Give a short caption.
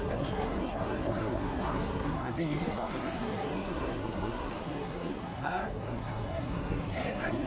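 Ocean surf washing in over a rocky reef ledge, steady throughout, with wind noise on the microphone.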